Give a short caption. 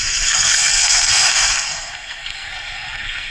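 Underwater ambience picked up by a camera in its housing: a steady hiss and faint crackle of the sea.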